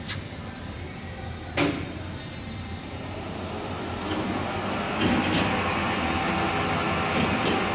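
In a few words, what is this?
polishing machine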